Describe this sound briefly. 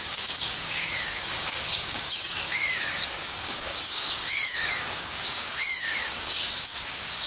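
Birds chirping repeatedly in short, often falling chirps over a faint outdoor hiss, with a few faint clicks.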